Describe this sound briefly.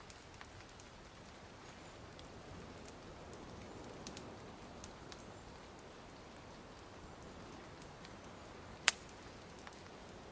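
Light rain and a small crackling campfire.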